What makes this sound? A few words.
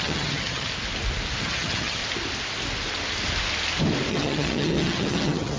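thunderstorm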